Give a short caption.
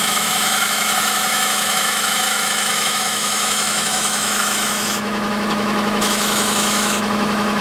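Wood lathe turning a spindle while a hand-held turning chisel cuts into the spinning wood: a rough scraping hiss of shavings that breaks off each time the tool is lifted.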